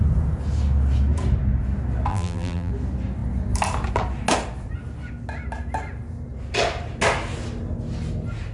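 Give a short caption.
Steel sparring swords, a rapier and a jian, clashing against each other and against bucklers: about ten sharp metallic clacks scattered through, some in quick pairs, one ringing briefly. Underneath runs a low steady rumble.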